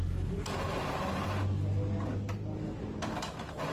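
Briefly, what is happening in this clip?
Epson L6270 ink-tank printer running its initial ink charge: the mechanism whirs steadily, with a few sharp clicks along the way.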